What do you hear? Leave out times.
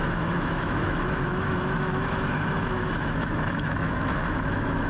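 Racing engine running hard over a loud, steady rush of noise.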